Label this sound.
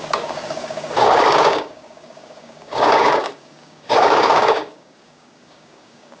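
overlock machine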